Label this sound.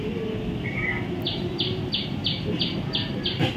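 chirping animal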